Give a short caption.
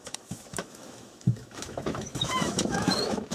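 Footsteps and gear handling in crusted snow, irregular crunches and knocks.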